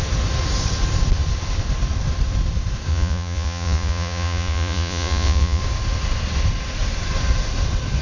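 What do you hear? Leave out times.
Airbus A330-300's Rolls-Royce Trent 700 turbofans running at low thrust as the airliner taxis, a steady low rumble with a faint held whine.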